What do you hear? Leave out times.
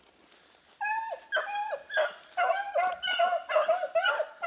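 A small pack of beagles baying as they run a rabbit's scent trail: short bawling barks that rise and fall, several dogs overlapping.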